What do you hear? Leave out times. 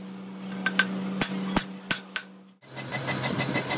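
Machinery running in three cut-together pieces: first a steady hum with a few sharp metallic clicks.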